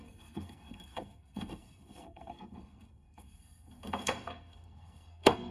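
Light metal clinks and knocks of a tool being fitted into the cutterhead of a planer. Near the end comes a quick series of sharp, ringing metal taps, about three a second.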